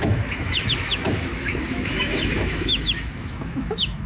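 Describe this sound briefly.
Chicks peeping in short, high, falling chirps, often two at a time.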